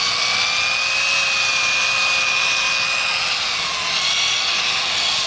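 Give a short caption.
Right-angle power tool spinning an 800-grit sanding disc against a plastic headlight lens: a steady motor whine whose pitch sags and recovers as the load on the disc changes.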